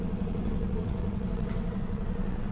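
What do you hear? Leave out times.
City street traffic: vehicle engines running.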